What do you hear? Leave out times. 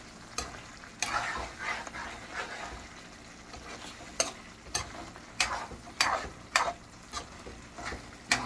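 Chicken in masala sizzling in a kadhai while a ladle stirs and scrapes it, with many sharp clinks.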